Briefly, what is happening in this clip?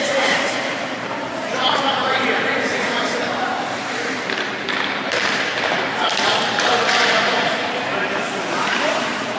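Voices talking in an echoing ice rink, with a few sharp knocks from goaltender training on the ice.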